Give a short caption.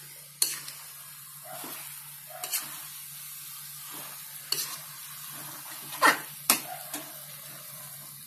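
Metal spatula scraping and clanking against an aluminium wok as noodles and greens are stir-fried, in irregular strokes with a few louder knocks, over a faint sizzle. A steady low hum runs underneath.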